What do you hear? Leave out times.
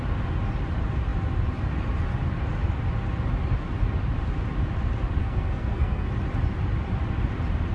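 DFDS Seaways ferry under way, heard from its deck: a steady low rumble of engines and machinery with a faint steady hum above it.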